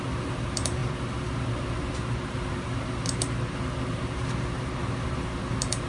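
Three quick double clicks, each a press and release, about two and a half seconds apart, stepping through pictures on a computer. Under them runs a faint, steady room hum.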